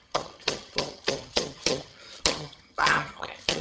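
A chiropractic mallet repeatedly striking a chrome-handled metal instrument held against the shoulder muscles: a quick run of about a dozen sharp taps, roughly three a second.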